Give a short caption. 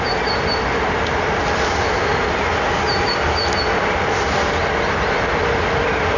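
Electric freight locomotives hauling a container train approach, a steady low rumble and hum that grows slowly louder.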